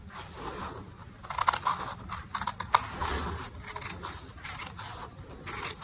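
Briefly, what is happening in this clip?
Small fabric scissors making faint, irregular snips as they trim a seam allowance close to the stitching line, cutting through a single layer of fabric.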